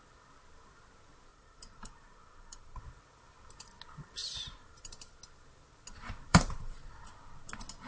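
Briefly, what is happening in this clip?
Computer mouse and keyboard clicks, scattered and irregular.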